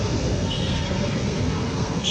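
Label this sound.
rumble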